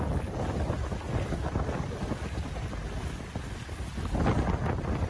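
Gusty winter storm wind buffeting the microphone in a steady low rumble, with a stronger gust near the end.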